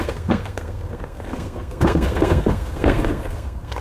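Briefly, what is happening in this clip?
Large cardboard kit box being handled and its lid slid up off the base: cardboard scraping and rubbing with a few knocks.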